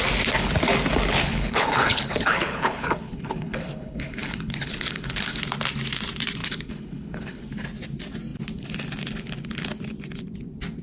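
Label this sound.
booster pack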